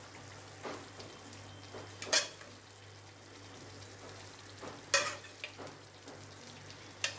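Fried chicken pieces dropped one at a time into green gravy at the boil, four splashes about two seconds apart, the last three the loudest, over the steady bubbling of the gravy in the kadhai.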